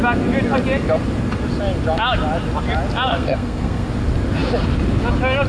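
Players shouting across a soccer field in short calls every second or so, heard at a distance over a steady rumble of wind on the microphone.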